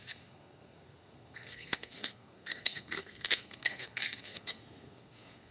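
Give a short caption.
Metal tool scraping and clicking against a ball bearing on a pneumatic drill's shaft as grease is packed in between the balls.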